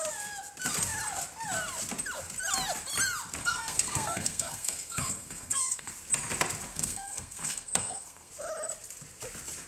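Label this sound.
puppy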